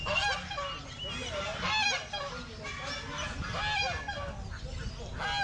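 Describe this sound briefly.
Poultry at a bird market calling.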